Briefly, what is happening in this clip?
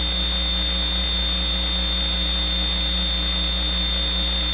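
Steady electrical mains hum in the audio feed, with a thin high-pitched whine over it and no change throughout.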